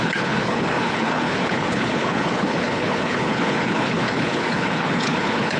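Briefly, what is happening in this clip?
Scattered light metallic clicks of a hand ratchet and extension turning a screw on a mini-bike engine's fan shroud, heard over the steady whir of a shop fan.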